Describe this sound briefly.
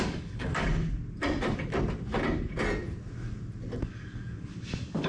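Steel roof-skin panel on a 1969 Plymouth Fury III parts car being pried and worked loose by hand: irregular scraping and creaking of sheet metal.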